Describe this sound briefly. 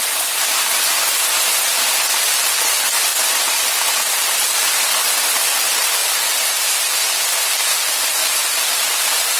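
Steady rain falling: an even hiss with a fine patter of drops, bright and without low rumble, unchanging throughout.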